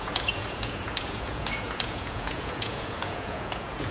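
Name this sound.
table tennis ball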